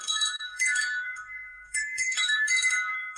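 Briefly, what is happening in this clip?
Wind chimes, struck irregularly.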